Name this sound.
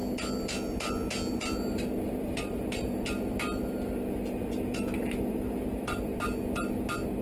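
anvil hammering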